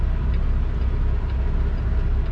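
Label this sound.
semi truck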